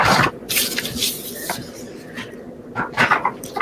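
Soft, brief rustles of paper being handled, a few short bursts with quiet gaps between them.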